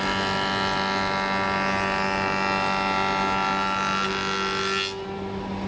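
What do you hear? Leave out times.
Guilliet woodworking machine running with a steady hum.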